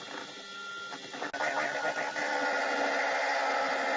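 Electric hand mixer running steadily, its beaters whisking egg whites and icing sugar into meringue in a bowl; it gets louder about one and a half seconds in.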